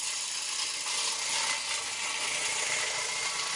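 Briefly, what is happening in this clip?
An XL Pro orbital carpet machine with a bonnet pad runs steadily as it scrubs the carpet, giving a constant motor hum with a rattle.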